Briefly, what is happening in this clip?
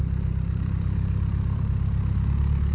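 Light aerobatic aircraft's piston engine idling on the ground with a steady low drone.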